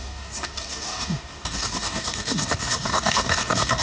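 Metal hand grater rasping in a quick run of even strokes as something is grated on it. The strokes start about one and a half seconds in and stop shortly before the end.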